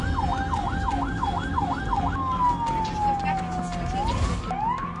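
Ambulance siren heard from inside the vehicle: a rapid warble of about three cycles a second, changing a little past halfway to a slow wail that falls, then climbs and holds high near the end. Under it runs the low rumble of the moving ambulance.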